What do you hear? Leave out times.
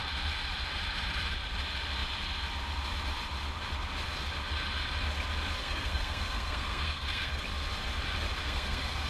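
Go-kart engine running at speed under the driver, heard from on board, with a steady low rumble underneath.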